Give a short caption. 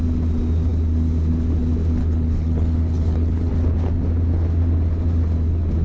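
Motorcycle engine running at a steady cruise under a heavy low rumble.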